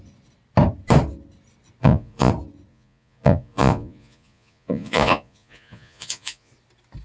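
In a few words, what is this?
mallet and chisel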